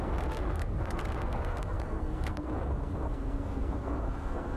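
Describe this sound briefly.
Yamaha motorcycle at highway speed, heavy wind buffeting the rider's microphone over a steady engine hum.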